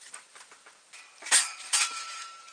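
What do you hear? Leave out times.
Wood fire crackling in a metal fire stand: scattered sharp pops and snaps, with a few short metallic clinks as tongs shift the burning logs.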